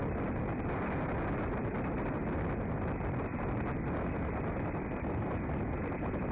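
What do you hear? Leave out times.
Motorcycle engine at road speed buried in a loud, steady rush of wind and road noise on the microphone.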